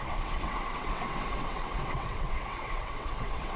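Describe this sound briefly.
Shallow sea water swishing and sloshing around legs as people wade through it, with wind rumbling on the microphone.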